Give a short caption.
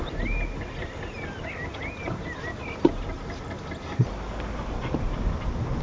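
A narrowboat's diesel engine running with a steady rapid chug under the boat, with wind rumble on the microphone.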